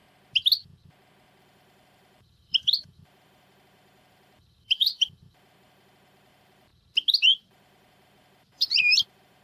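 European goldfinch calling: five short, high chirped phrases about two seconds apart, each sweeping upward, the last one longer than the rest.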